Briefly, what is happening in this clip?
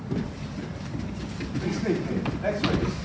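Bare feet stepping and shuffling on foam gym mats as two men grapple, with scattered soft thuds over a low room hum.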